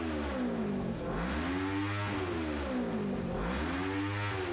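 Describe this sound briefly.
Kawasaki Ninja 650's parallel-twin engine revved repeatedly while the bike stands still, through its aftermarket Two Brothers exhaust, just after a Woolich flash tune.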